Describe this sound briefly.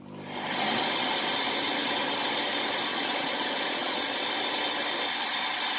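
Zelmer 919.0 washing vacuum cleaner switched on with a click.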